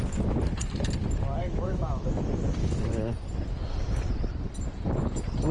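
Wind rumbling on the camera microphone, with scattered clicks and knocks as a hooked bass is brought to the boat and lifted out by hand.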